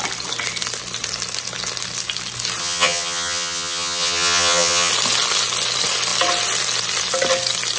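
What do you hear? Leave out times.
Onion rings sizzling in hot peanut oil in the nonstick insert of an all-in-one slow cooker.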